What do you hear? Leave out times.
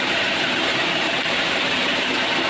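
Steady mechanical hum with an even hiss and faint constant tones, unchanging throughout.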